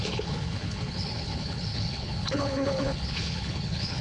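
Insects droning steadily at a high pitch, the drone swelling every couple of seconds. A brief pitched call with a sharp click sounds about halfway through.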